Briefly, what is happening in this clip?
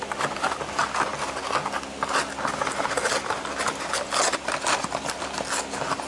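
Close-up crinkling and crackling of a Matchbox toy car's blister pack being torn open by hand: cardboard backing ripping and the clear plastic blister crackling in quick, irregular bursts.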